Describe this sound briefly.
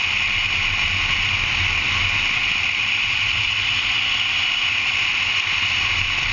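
Honda Civic driving, heard as a steady, loud wash of wind and road noise with the engine's pitch drifting gently up and down underneath.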